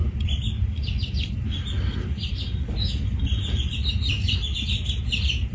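Baby chicks peeping faintly, a continuous run of short, high chirps coming several a second.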